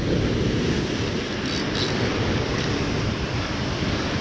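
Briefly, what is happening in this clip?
Wind buffeting the camera microphone over surf breaking against rocks, a steady low rumble.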